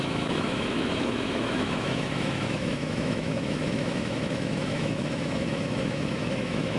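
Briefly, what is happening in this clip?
The small petrol engine of a portable air compressor runs steadily while an air spray gun hisses as paint is sprayed.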